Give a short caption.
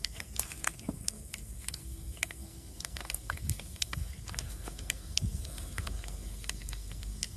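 Mustard and fenugreek seeds frying in hot oil in a pan: a steady sizzle with many small, irregular crackles.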